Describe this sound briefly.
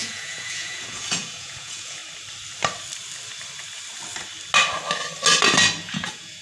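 Potato curry simmering in a metal pot, with scattered soft bubbling pops.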